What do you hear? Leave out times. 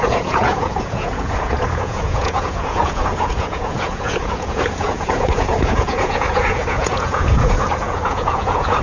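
English Labrador panting steadily, with a few scattered thumps.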